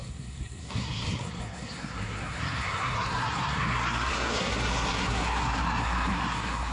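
A car passing on the road, its engine and tyre noise swelling to a peak about five seconds in and then fading away.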